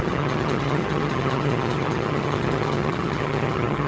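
Steady mechanical hum with one constant tone over an even background noise, unchanging throughout.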